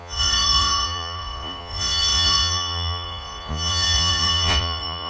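Altar bells rung three times, about one and a half seconds apart, each ring a bright, many-toned chime that dies away over a second or two. They mark the elevation of the host at the consecration.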